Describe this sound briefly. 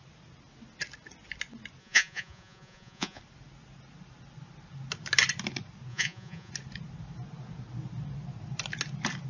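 Snap-off utility knife blade shaving thin curls from the edge of a bar of soap: crisp clicks and crackles in short clusters.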